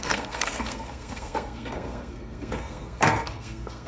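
Sheets of paper rustling as a stack of files is leafed through in a hanging-file drawer. About three seconds in, a desk drawer shuts with a sharp knock, and near the end another drawer is pulled open with a smaller knock.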